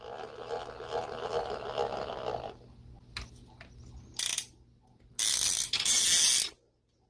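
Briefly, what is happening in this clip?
Mechanical clicking and ratcheting in separate bursts.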